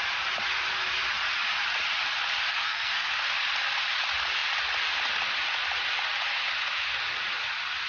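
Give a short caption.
Model train of tank wagons rolling past on ballasted model track.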